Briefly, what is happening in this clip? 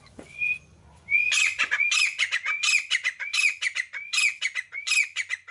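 Grey francolin giving its loud territorial call.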